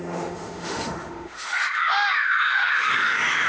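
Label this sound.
crow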